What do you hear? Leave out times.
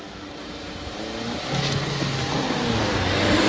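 A car drives past close by over the crossing.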